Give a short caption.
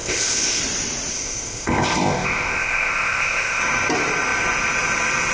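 Kitamura Mycenter 2 CNC vertical machining centre running: two short rushes of noise.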